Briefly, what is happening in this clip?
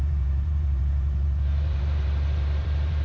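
Heavy earthmoving machine's diesel engine running steadily with a deep low hum.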